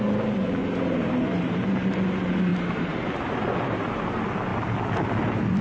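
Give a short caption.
Rally car engines revving hard through the gears, the pitch climbing and dropping again several times.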